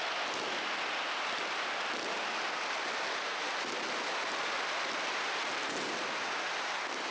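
Dense, continuous crackling of many firecrackers and fireworks going off at once: a steady, loud din of overlapping pops with no single bang standing out.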